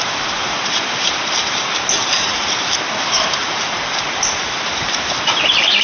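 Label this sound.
bird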